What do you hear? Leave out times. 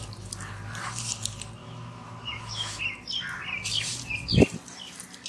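Wet squishing and crunching of chicken pieces being worked by hand in flour and spiced batter, with scattered crackles.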